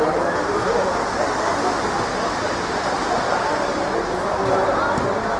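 Indistinct voices from around a football pitch, faint and broken, over a steady background noise.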